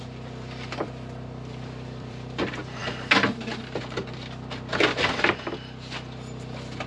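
Scattered knocks and clatter of tools and materials being handled, the busiest stretch between about 4.5 and 5.5 seconds in, over a steady low hum.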